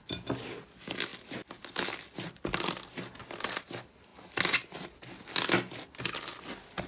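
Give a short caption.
Hands working slime in a glass bowl.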